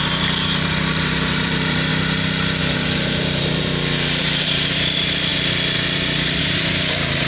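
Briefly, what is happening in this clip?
Small engine of a John Deere garden tractor running steadily as it is driven over dirt humps.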